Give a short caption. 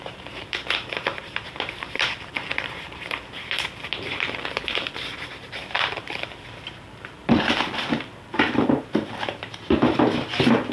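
Crinkling and rustling of packaging pouches handled by hand as they are opened and filled, in irregular sharp crackles.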